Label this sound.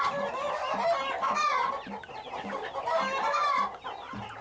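chicken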